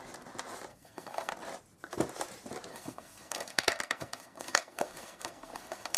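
Inflated 260 latex modelling balloons rubbing against each other and against cotton work gloves as hands squeeze and reposition them, giving irregular crinkly scrapes.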